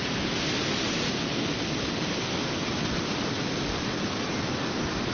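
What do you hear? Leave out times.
Pacific Ocean surf breaking and washing up on a sandy beach.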